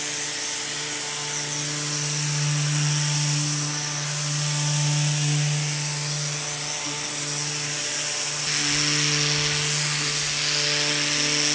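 Electric orbital sander with a rectangular pad and dust extraction, running steadily with a buzzing hum as it sands the first coat of paint. The hum swells and dips as the sander is pressed and moved over the surface.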